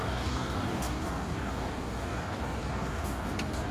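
Isuzu Erga city bus's diesel engine running with a steady low rumble as the bus pulls slowly away from its stop.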